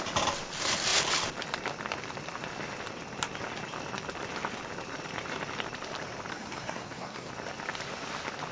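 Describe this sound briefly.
Food sizzling and bubbling in a hot pan.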